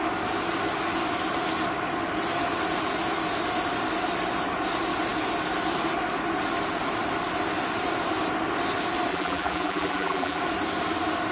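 Compressed-air paint spray gun hissing in repeated passes of about one and a half to three seconds each, with short breaks where the trigger is released, about six passes in all. Under it runs a steady machine hum from the paint booth's ventilation.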